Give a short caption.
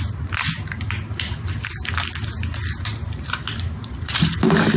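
A small plastic toy capsule is twisted and pried open by hand, making irregular clicks, crackles and crinkles.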